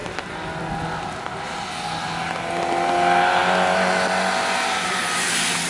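Historic rally car engine held at high revs, swelling louder as the car approaches along the stage. As it draws close near the end, the hiss of its tyres on the wet road rises over the engine.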